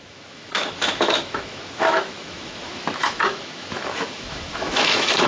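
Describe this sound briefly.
Pneumatic nail gun firing into oak boards: four loud sharp shots, each with a short trailing hiss, spread among many lighter clicks and knocks from handling the tool and boards.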